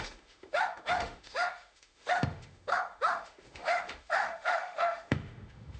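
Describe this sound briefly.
Small dog barking in quick, excited runs of short barks, with a few loud, dull bangs sounding among them.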